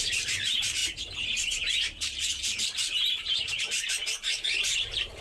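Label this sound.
budgerigar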